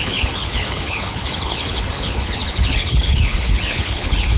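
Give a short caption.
A horse's hooves thudding dully on arena sand at a trot, with birds singing in the background: a trill early on and short whistled notes later.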